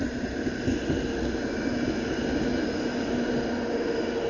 Soundscapes > Urban
Passing Tram 3
city, trolley